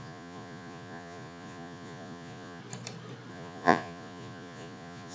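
Computer mouse button clicks: a quick double click about three seconds in, a stronger single click a second later, and another double click near the end, over near-silent room tone.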